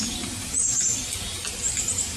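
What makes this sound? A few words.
water filter pump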